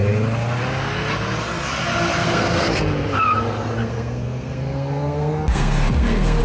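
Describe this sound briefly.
Car engines revving up and down as cars accelerate away, in several short takes that change abruptly.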